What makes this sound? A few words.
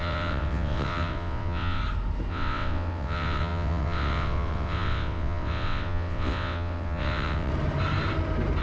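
reversing alarm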